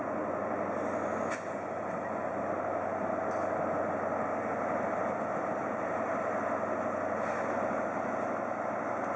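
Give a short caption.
Steam roaring from the safety valves of a GWR 4200-class 2-8-0 heavy freight tank engine standing in steam.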